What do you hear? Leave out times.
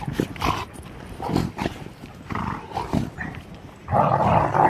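Dogs playing rough at close range: scuffling and short dog noises in irregular bursts.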